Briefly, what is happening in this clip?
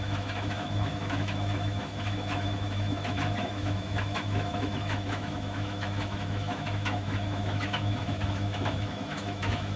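Bosch WFG2020 front-loading washing machine's motor turning the drum on a Cotton 60 programme: a steady hum with many small clicks and knocks from the tumbling wet laundry.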